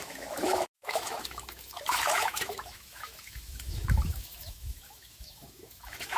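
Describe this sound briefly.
Water trickling and sloshing.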